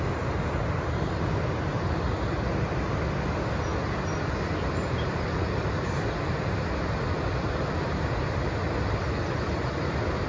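Spring-fed waterfalls cascading down a rocky canyon slope: a steady, even rush of falling water.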